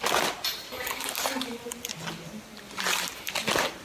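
Cardboard helmet rubbing and scraping as it is lifted and shifted on the wearer's head, in four short rustling bursts.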